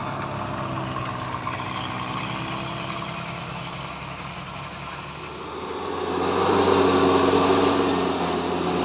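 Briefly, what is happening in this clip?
Vehicle engines going by on a steep climb. A small pickup's engine runs past first.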